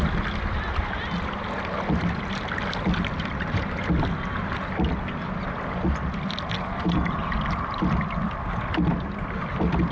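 Dragon boat crew paddling in time: the paddles strike the water together about once a second, over a steady rushing noise.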